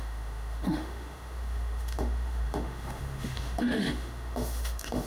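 Stylus taps and knocks on an interactive touchscreen whiteboard as pen options are picked from its menu, a handful of short sharp sounds over a steady low hum. About four seconds in there is a brief throat noise.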